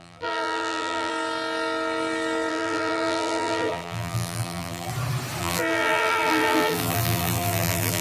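Multi-tone horn of an approaching WDP4D diesel locomotive: one long blast, then a shorter one about two seconds later. Then the locomotive and coaches pass at speed, the train noise building toward the end.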